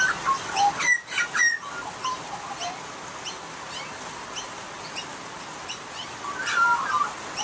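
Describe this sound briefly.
Australian magpies carolling and warbling in several short bursts of quick, gliding notes, with pauses between them, over a steady hiss of rain.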